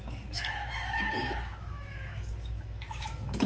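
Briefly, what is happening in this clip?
Raw whole chicken handled in a plastic basin of water while fish sauce is poured over it from a bottle: dripping and a few sharp knocks over a low steady hum.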